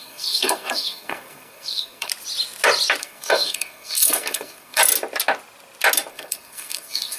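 Ratchet wrench clicking in short, irregular runs as it turns a bolt on the front of an engine, with metal-on-metal clicks from the tool.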